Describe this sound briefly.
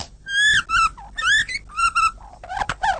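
White-rumped shama (murai batu) singing without pause: a fast, varied run of whistled phrases with rising and falling glides, sharp chips and rapid trills.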